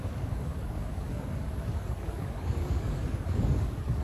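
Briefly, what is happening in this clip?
Large waterfall rushing: a loud, steady noise of falling white water.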